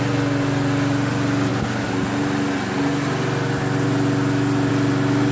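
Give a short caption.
Walk-behind gas lawn mower's small engine running at a steady speed.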